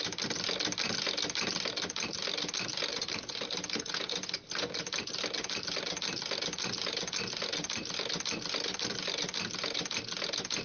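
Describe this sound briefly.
Unrestored Singer 29K-71 patcher sewing machine stitching steadily.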